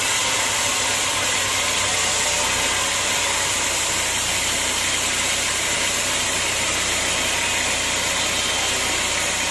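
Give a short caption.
Band sawmill running, its blade ripping lengthwise through a large, very hard acacia log: a steady, dense machine noise.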